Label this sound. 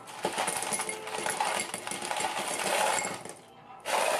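running water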